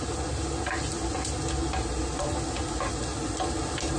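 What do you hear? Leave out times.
Diced onion sizzling in oil in a nonstick pot while a spatula stirs it, with irregular light clicks and scrapes of the spatula against the pan.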